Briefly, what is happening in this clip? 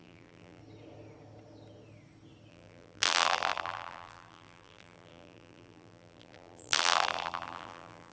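.22 LR semi-automatic pistol firing Federal Gold Medal Target rounds.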